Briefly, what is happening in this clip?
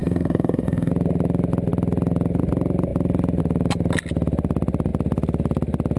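Yamaha WR450F enduro bike's four-stroke single-cylinder engine heard onboard, running under changing throttle, its note rising and falling as the rider rolls on and off.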